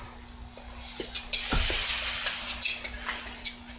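A person falling over: rustling and scuffing, a dull thump a little before the middle, and a sharp knock about three seconds in.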